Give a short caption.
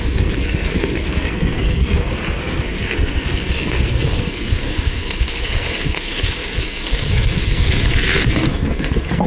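Drop-bar bike riding a dirt trail: tyres crunching over dirt and gravel with the bike rattling over bumps and wind buffeting the microphone.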